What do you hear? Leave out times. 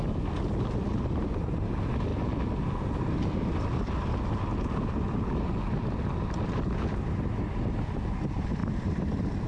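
Steady wind noise buffeting the microphone of a mountain bike rider's camera while riding.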